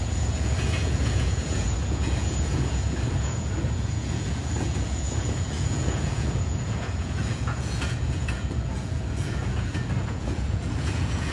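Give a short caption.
CSX freight train passing at close range.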